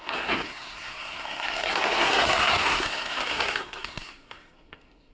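Dried wheat papad sizzling in hot oil in a wok as it deep-fries. The sizzle builds over about two seconds, holds, then dies away about four seconds in, with a few sharp clicks near the end.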